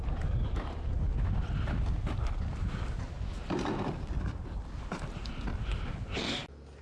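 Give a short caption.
Wind buffeting the microphone in a low, uneven rumble, with scattered small knocks and crunches as smelts are picked up off the ice and put into a bucket.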